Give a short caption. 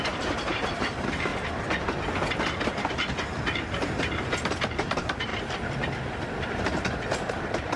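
Running noise heard from a carriage of a 15-inch-gauge miniature railway train hauled by the Greenly 4-6-2 steam locomotive 'Northern Chief': steady wheel clatter over the rail joints and the rattle of the coach.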